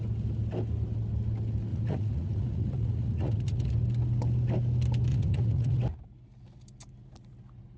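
Steady engine and road hum heard from inside a moving vehicle's cab, with scattered light clicks and taps. The hum stops suddenly about five and a half seconds in, leaving only faint ticks.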